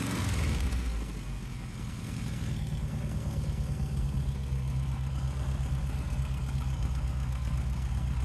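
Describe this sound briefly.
Newly built 1680 cc dual-port air-cooled VW flat-four in a 1974 Beetle, running during break-in with a big exhaust leak that cannot be pinpointed.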